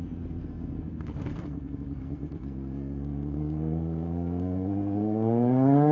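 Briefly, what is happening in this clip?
Suzuki GSX-S1000 inline-four engine slowing off the throttle.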